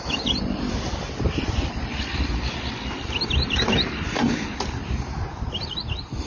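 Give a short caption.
Small birds chirping in quick groups of short notes over a low rumble on the microphone.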